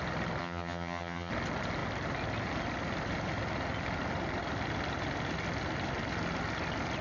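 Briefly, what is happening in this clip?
Tractor's diesel engine idling steadily, the clutch still held down before its shaft drive to a borewell pump is engaged.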